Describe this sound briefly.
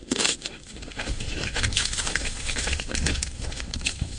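Close-miked eating: steady, irregular chewing and crunching of food from a meal of fried fish, jengkol balado and stir-fried water spinach with sambal.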